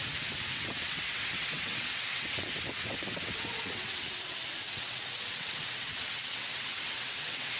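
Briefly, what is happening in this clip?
Heavy monsoon downpour: a steady, dense hiss of rain pouring onto grass, road and trees.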